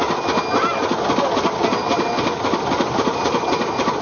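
Poha-making machine running, its pan and pressing cylinder working rice into flakes with a fast, steady clatter.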